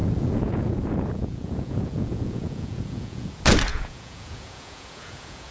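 A single loud revolver shot, a sharp double crack about three and a half seconds in. Before it, wind rumbles on the microphone.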